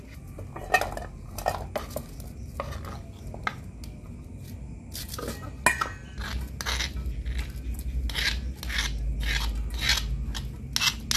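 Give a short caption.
Kitchen prep: a knife cutting tomato on a wooden board.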